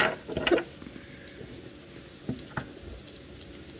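Plastic clicks and handling noise from a small plastic security-camera mount being turned and adjusted in the hands. There is a short scuffle at the start, then a few sparse, light clicks.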